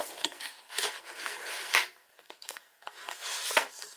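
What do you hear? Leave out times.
Cardboard packaging being handled and opened: irregular rubbing and scraping as the box's inner tray slides out of its cardboard sleeve.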